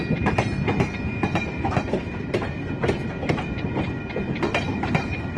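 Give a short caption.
Freight cars of a passing freight train (covered hoppers and tank cars) rolling by close at speed: a steady rumble with continuous clickety-clack of wheels over the rail joints.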